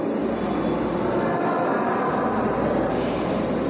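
Steady background noise with no distinct events, a low even hiss and hum.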